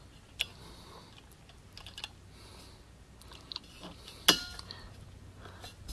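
Vise grips being set and clamped onto a tight metal fitting on a lantern's fuel tank: scattered small metal clicks and rustles, with one sharp click about four seconds in.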